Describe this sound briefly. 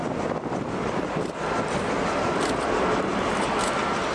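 Boeing 787 airliner's jet engines on final approach.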